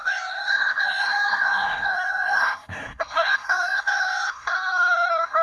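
A person's high-pitched screeching voice, held in long, nearly level notes with short breaks, one about two and a half seconds in.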